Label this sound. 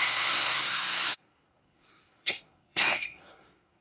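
angle grinder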